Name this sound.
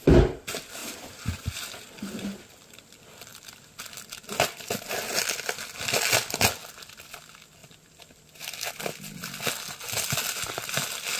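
plastic wrap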